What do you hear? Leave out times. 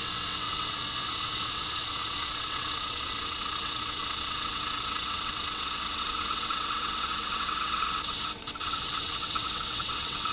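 Areal Technology A260 2.5-inch hard drive seeking nonstop under a seek benchmark: its head actuator makes a dense, high-pitched buzzing chatter over the low hum of the spindle.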